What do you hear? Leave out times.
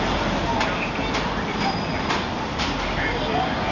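Busy street ambience: the mixed chatter of a walking crowd over steady traffic noise.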